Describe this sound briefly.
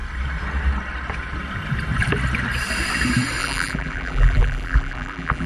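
Scuba diver breathing underwater through a regulator.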